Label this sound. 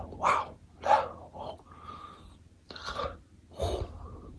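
whispering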